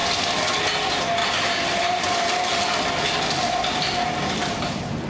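Steady mechanical rumble and rattle from a wheeled metal bakery rack loaded with trays of dough balls, over a constant machine hum. A low thump comes near the end.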